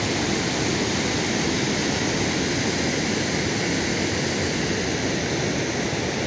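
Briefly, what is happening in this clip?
Waterfall and river rapids rushing steadily.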